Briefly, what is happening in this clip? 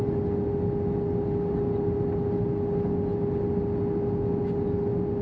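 Steady cabin drone of an Airbus A320 in flight, heard from a window seat by the wing: the jet engines' even hum with a deep rumble and airflow hiss, unchanging throughout.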